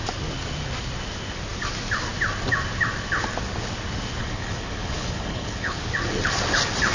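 A bird calling in two runs of short, quick falling notes, about three a second, with a few sharp rustles or clicks near the end.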